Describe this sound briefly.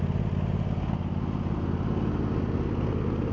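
A garden tractor's 20 hp V-twin engine running at a steady speed without surging up and down, its carburetor freshly cleaned.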